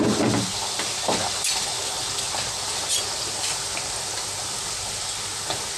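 Yoyo dough rings deep-frying in hot oil in a pan: a steady sizzle, with a few short clicks and a knock about a third of half a second in, then more sparse clicks over the next few seconds.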